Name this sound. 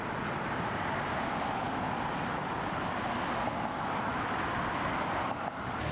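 fire engine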